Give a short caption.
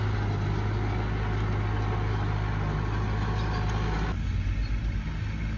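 Heavy diesel engine of earthmoving machinery running steadily with a deep, even hum.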